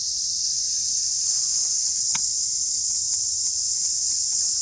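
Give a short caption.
Steady, high-pitched drone of an insect chorus, unbroken throughout, with a few faint clicks.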